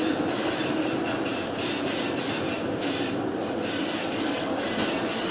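Steady rumble with a fluttering hiss and rattle, heard aboard a ship pitching through heavy storm seas: wind, breaking waves and the working of the vessel.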